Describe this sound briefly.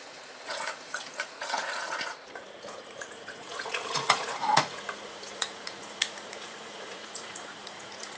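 A wooden spoon stirring peppers, olives and tomatoes as they simmer in a watery sauce in a non-stick frying pan. The stirring comes in several short scraping bouts, with scattered small clicks and ticks between them.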